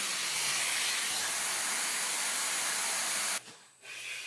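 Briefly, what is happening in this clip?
Electric random orbit sander with a dust-extraction hose running on cedar: a steady hiss with a low hum.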